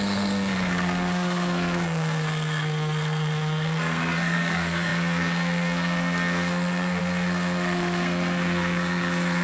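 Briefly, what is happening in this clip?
Electric motor and propeller of a Tundra V2 RC floatplane, heard from its onboard camera: a loud, steady whine.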